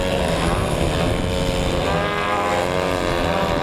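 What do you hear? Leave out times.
Several radio-controlled aerobatic airplanes' engines and propellers buzzing together as they hover nose-up, their pitches rising and falling against each other as the throttles are worked.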